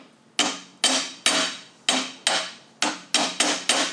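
Hammer tapping on a metal tube used as a driver, pressing a bearing raceway down into its bore in a metal jig bar: about eleven sharp, briefly ringing metal taps that come quicker toward the end.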